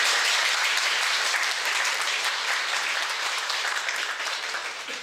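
Applause from a roomful of seated people clapping their hands. It starts abruptly and tapers off near the end.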